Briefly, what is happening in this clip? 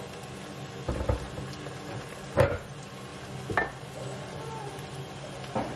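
A little water swished round an emptied pot and poured out into a stew pot, with a few sharp knocks of pot against pot.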